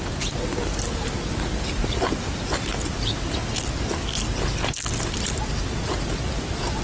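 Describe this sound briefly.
Close-up chewing of whole hed phao puffball mushrooms from a curry.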